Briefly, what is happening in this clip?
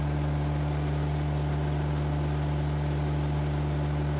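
TimberKing 2020 bandsaw sawmill's engine running steadily at constant speed as the saw head travels back along the bed after a cut.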